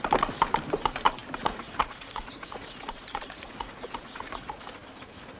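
Horse's hooves clip-clopping at a walk or trot, fading as the horse moves away.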